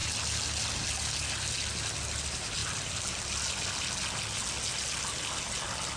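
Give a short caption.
Garden hose spray hitting the rocks of a pondless waterfall, with water splashing and running down over the stones: fine sediment being rinsed down into the waterfall's HydroSieve filter basin. A steady spray that starts suddenly just before.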